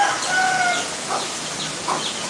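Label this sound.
chicken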